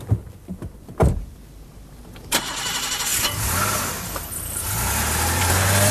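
A car door shuts with a knock, then a BMW 733i's 3.2-litre straight-six starts about two and a half seconds in and runs, getting louder over the last few seconds.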